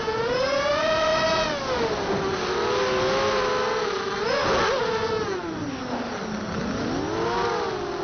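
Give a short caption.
Brushless motors and six-inch propellers of a 4S FPV quadcopter whining as picked up by its onboard camera. The pitch rises and falls continually with the throttle, swelling highest several times.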